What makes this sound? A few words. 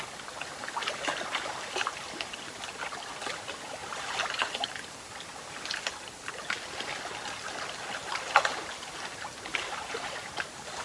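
water lapping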